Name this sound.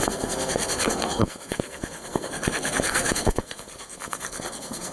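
squeegee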